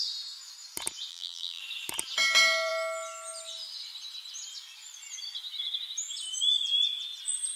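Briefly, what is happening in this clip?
Birds calling and chirping.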